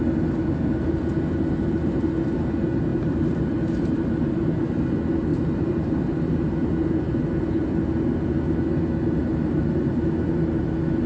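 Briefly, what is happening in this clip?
Boeing 737 jet engines running with a steady, loud drone and a few constant hums.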